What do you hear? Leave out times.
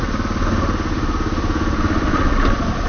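Suzuki DR650's single-cylinder engine running at a steady pace while the bike is ridden along a gravel road, with a continuous low rumble beneath it.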